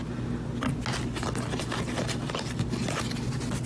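Upper Deck hockey cards being flipped through by hand, one slid behind another: an irregular run of soft papery flicks and slides, a couple a little sharper about a second in.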